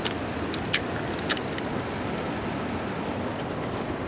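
Sausage sizzling in a pan on a camp stove, a steady hiss with a few light clicks in the first second and a half. Right at the end a louder, brighter sizzle starts as beaten eggs are poured into the hot pan.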